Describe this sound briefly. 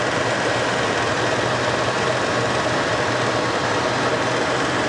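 The 1996 Buick Roadmaster's 5.7-litre LT1 V8 idling steadily, heard close up with the hood open.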